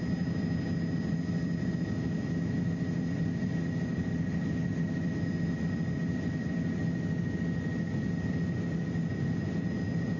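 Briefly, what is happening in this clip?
Helicopter cabin noise in flight: a steady engine and rotor drone, with a constant high whine over it.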